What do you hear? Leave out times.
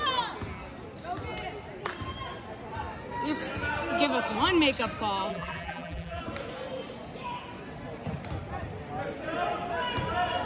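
Basketball game sounds in a large gym.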